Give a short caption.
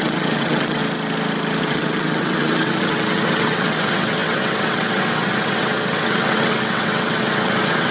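Tecumseh 6.5 hp single-cylinder four-stroke engine on a Ryobi push mower running steadily with the blade turning. The mower is vibrating a lot because one tip of the blade is broken off, putting it out of balance.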